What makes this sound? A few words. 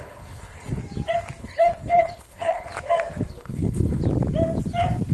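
dog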